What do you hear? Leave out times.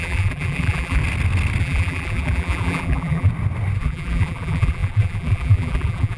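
Freefall wind rushing over a body-mounted GoPro camera's microphone: loud, steady wind noise whose tone shifts several times.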